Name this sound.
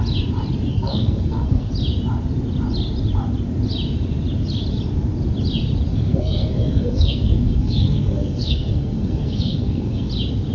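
bird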